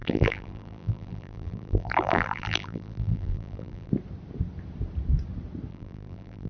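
Shallow seawater sloshing and splashing in two short bursts, about half a second and two seconds in, over a low rumble.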